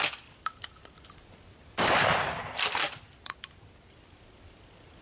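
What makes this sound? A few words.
shotgun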